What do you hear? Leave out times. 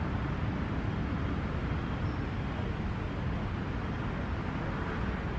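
Steady low rumble of city road traffic.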